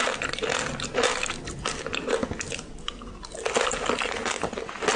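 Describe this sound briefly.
Close-miked biting and chewing of apricot tanghulu: the hard sugar-candy shell cracking and crunching between the teeth. The crunching comes in several heavy bouts, with sparser crackles between them.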